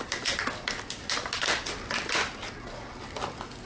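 Small plastic spice bag being handled and crinkled open, an irregular run of sharp crackles and clicks that thins out after about two and a half seconds.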